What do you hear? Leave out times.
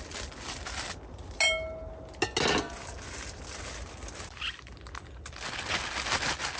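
Paper and plastic spice bags rustling and crinkling as they are squeezed and emptied into a glass bowl, with a few sharp clicks of things being handled or set down, two close together early on and two more later.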